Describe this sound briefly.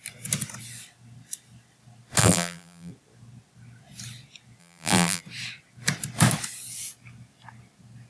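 Computer keyboard keystrokes: irregular, sharp clacks with pauses between them.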